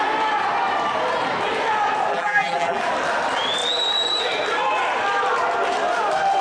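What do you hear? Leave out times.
Basketball game sounds in a large, echoing gym: the ball bouncing on the hardwood floor and a steady chatter of crowd voices.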